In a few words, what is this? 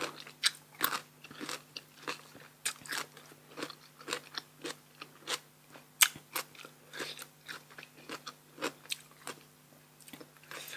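chewing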